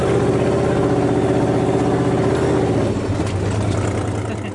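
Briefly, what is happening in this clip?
Hummer H1's engine running, its pitch shifting up and down a little as the vehicle drives.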